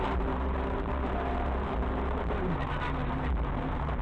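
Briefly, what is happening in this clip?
Car engine running at a steady speed with road and tyre noise, heard from inside the cabin.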